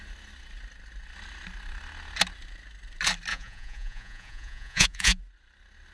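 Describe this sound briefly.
Dirt bike ridden hard on a dirt trail, heard from a helmet-mounted camera: a steady rumble of engine and wind buffeting on the microphone, broken by about eight sharp knocks and cracks.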